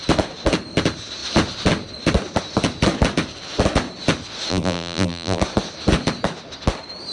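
Aerial fireworks going off in rapid succession: a dense string of sharp bangs and crackles, several a second, with a stretch of hiss near the end.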